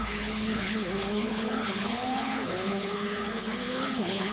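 Several 85cc two-stroke motocross bikes racing together, their engines revving up and down as the riders work the throttle. One engine's pitch drops sharply about four seconds in, then climbs again.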